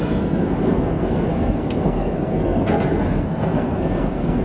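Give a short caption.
R46 subway car of the A train running through the tunnel, heard from inside the car. A steady loud rumble of wheels and motors.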